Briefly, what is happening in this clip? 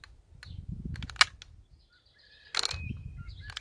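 Sharp mechanical clicks from handling a T4E HDS 68 CO2 double-barrel shotgun and its controls.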